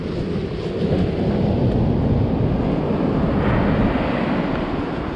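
Wind buffeting the microphone over the wash of surf breaking on a sandy beach: a steady, low rushing noise.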